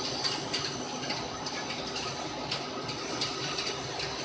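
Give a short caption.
Aluminium-wire rod breakdown drawing machine with 13 dies running, its take-up spooler winding wire onto a reel: a steady mechanical whine of several fixed tones, with scattered light clicks and rattles.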